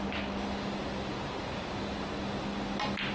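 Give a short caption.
A snooker shot.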